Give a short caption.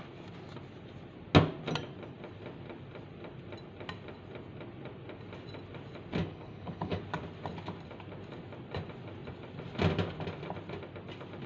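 Utensil clinking and scraping against a ceramic bowl as oat pancake batter is stirred, with irregular clicks and a few sharper knocks.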